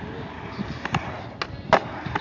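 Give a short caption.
Skateboard wheels rolling on a concrete bowl.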